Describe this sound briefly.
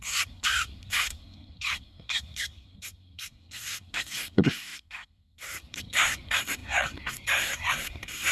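A person squeaking with the lips to call in a fox: fast runs of short, high squeaks with pauses between them.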